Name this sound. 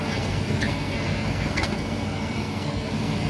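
excavator engine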